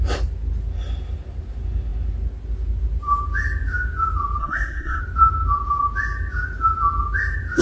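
A whistled tune: a short phrase that jumps up and steps back down, repeated about four times, starting about three seconds in. There is a faint click near the start and a sharper click just before the end.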